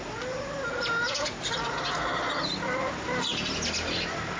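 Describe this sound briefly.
A flock of house sparrows chirping at a seed feeder: short, sharp chirps scattered irregularly throughout.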